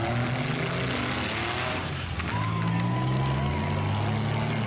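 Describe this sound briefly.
Engines of compact demolition derby cars revving hard and dropping back over and over.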